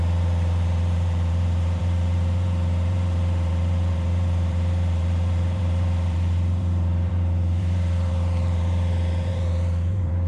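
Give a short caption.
Rayco RG50 stump grinder's engine running at a steady speed, a constant low hum that neither rises nor falls.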